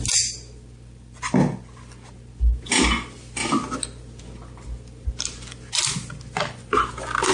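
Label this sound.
plastic bag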